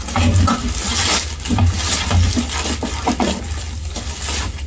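Clear plastic bag crinkling and rustling as a large plastic toy figure is pulled out of it: short, uneven crackles every half second or so, with soft low bumps from handling the figure.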